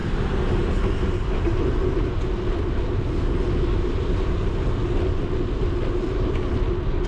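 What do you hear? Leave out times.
Steady low rumble of a bicycle rolling along a paved cycle path, tyre noise mixed with wind on the microphone, with a steady hum and a few light ticks.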